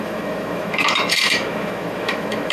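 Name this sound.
metal parts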